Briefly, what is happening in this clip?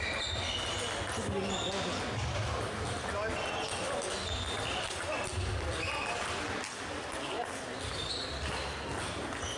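Table tennis rallies in a sports hall: the ball clicking sharply off the bats and table again and again, with short high shoe squeaks and low thumps of footwork on the hall floor. Indistinct chatter and play from other tables carry through the hall.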